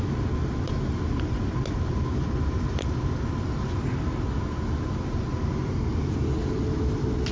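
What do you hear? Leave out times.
Inside a Class 450 Desiro electric multiple unit under way: a steady low rumble of the wheels and running gear on the track.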